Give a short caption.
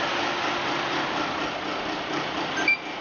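Xbox game console running with a steady whir from its cooling fan.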